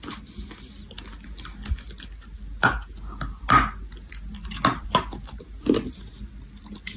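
A person chewing and biting into dense, sticky dried edible-clay cookies: scattered short crunches and mouth clicks about once a second, the loudest bites about three and four seconds in.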